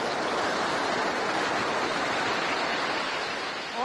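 Sea surf breaking and washing up a beach: a steady rushing wash of foam that eases off slightly near the end.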